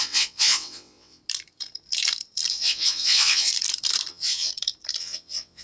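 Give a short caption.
Foil wrapper of a Pokémon Crown Zenith booster pack crinkling and tearing as fingers work it open, in quick irregular bursts with brief pauses.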